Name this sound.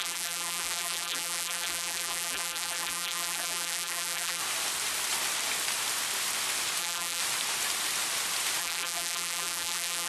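rain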